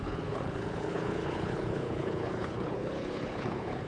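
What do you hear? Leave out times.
City street traffic: cars and motor scooters passing one after another.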